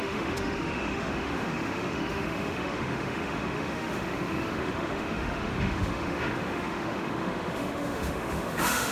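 Interior of an R160A Alstom subway car running slowly into a terminal station: a steady rumble of wheels and running gear with a faint, thin whine. A short hiss comes about nine seconds in, as the train comes to a stop.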